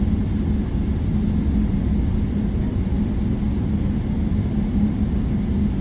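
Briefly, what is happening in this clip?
Steady low rumble of a jet airliner heard from inside the passenger cabin, engines running with a constant hum and no change in pitch or loudness.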